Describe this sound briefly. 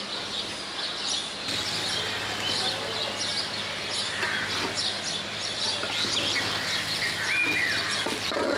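Metal spatula scraping and knocking against a large metal cooking pan as rice and chickpeas are stirred and turned, in irregular strokes. Birds chirp a few times in the background.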